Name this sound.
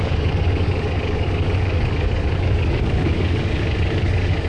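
truck engine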